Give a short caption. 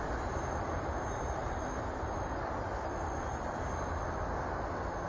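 Freight train of railway tank cars rolling past and away: steady wheel-on-rail noise that fades gradually as the last wagons go by.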